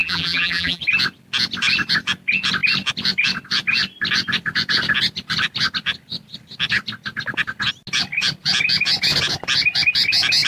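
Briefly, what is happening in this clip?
Bird-lure recording of bulbuls and other small songbirds calling together: a dense, continuous chatter of rapid, short, high chirps with only brief gaps.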